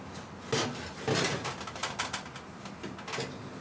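Metal baking sheet clanking and scraping on the oven rack as it is pulled out. There is a sharp clank about three quarters of a second in, another just after a second, then a few lighter clicks.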